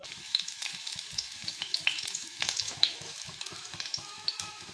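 Chicken seekh kabab frying in hot ghee in a shallow pan: a steady sizzle with scattered crackles and pops, starting a moment in, and a brief louder burst near the end.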